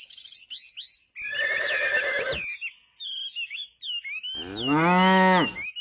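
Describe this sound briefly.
Small birds chirping throughout.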